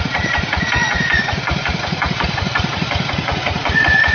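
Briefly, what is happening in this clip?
Kubota walk-behind power tiller's single-cylinder diesel engine running steadily under load while it ploughs soil, with a rapid, even knocking beat of firing strokes.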